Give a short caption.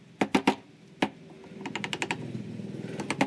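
Handsaw cutting into the corner of a pine frame.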